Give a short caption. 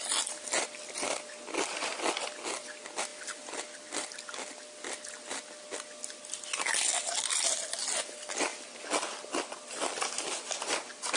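Close-miked eating of tortilla chips.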